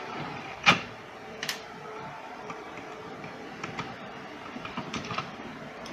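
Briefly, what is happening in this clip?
Screws being taken out of the plastic housing of a steam ironing station.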